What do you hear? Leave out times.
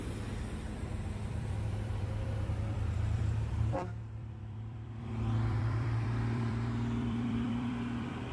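Road traffic: heavy vehicle engines running steadily.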